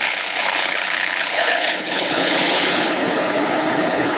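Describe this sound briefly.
FX26 Defender forestry mulcher, a toothed drum head on a mini excavator's arm, shredding dry brush and small branches: a loud, steady churning full of cracking and snapping wood, over a steady hum.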